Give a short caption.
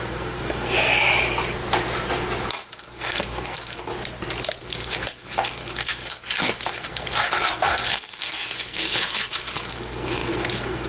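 Plastic shrink wrap being torn and peeled off a trading card box, crackling and crinkling in quick irregular bursts, mixed with sharp clicks and taps as the box is handled.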